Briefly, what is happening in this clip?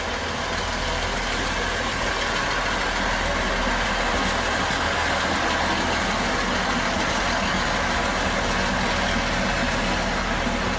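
Class 158 Sprinter diesel multiple unit arriving, its underfloor diesel engines running with a steady hum.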